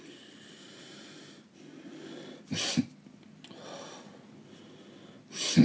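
A person sniffling through the nose again and again: a sharp double sniff about three seconds in and another loud sniff near the end, with quieter snuffling breaths in between.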